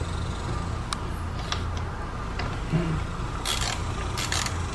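Hand socket ratchet working a bolt on a motorcycle's gear shift linkage: a few light metal clicks, then two short bursts of ratcheting near the end.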